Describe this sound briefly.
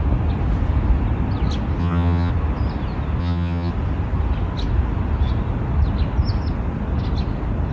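Small birds chirping: many short, high chirps scattered throughout, over a steady low rumble.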